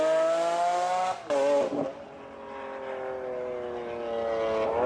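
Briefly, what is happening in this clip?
A high-performance car engine accelerating hard through the gears.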